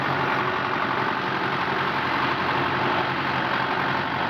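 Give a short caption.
Fiat 640 tractor's diesel engine running steadily at low revs as the tractor drives slowly, heard from the driver's seat.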